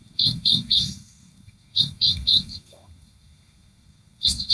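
A bird calling in short, high chirps, in three quick groups of two or three chirps each.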